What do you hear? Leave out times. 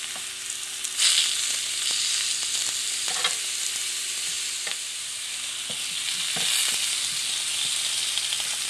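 Vegetables sizzling steadily on the ridged plate of a Starfrit Rock smokeless electric indoor grill, with occasional light clicks and knocks as the pieces are moved about, over a faint steady hum.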